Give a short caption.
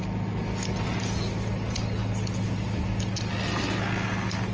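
A steady low hum, with faint scattered clicks and small taps from people eating at the table.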